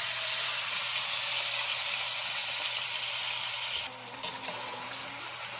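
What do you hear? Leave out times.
Curry-seasoned goat meat sizzling loudly in hot oil, just put into the pot.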